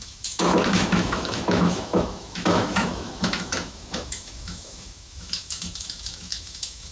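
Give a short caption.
Screwdriver work and handling of small parts inside an open Gaggia espresso machine: scattered light clicks and clatters.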